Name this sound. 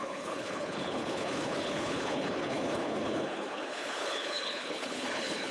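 freight train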